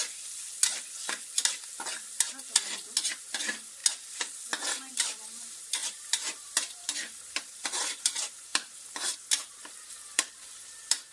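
A metal spatula scraping and clacking against a metal frying pan in quick, irregular strokes, about two to three a second, as pork, onion and garlic are sautéed. A steady sizzle of the frying runs underneath.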